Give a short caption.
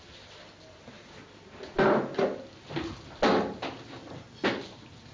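Handling noise.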